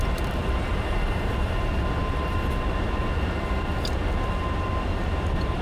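Steady low rumble with a faint steady whine over it, and a few faint clicks as the gear lever is worked loose in its housing.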